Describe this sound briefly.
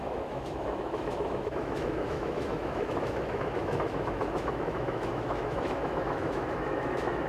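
A rail vehicle running on track: steady running noise with scattered sharp clicks from the wheels and rails.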